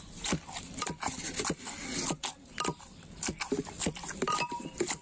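Cooking utensils clattering: irregular sharp knocks and clinks of metal against a cooking pot, a few of them ringing briefly.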